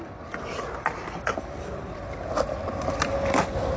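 Skateboard wheels rolling on smooth concrete, with a few light clicks and one sharp, loud clack of the board a little past three and a half seconds in.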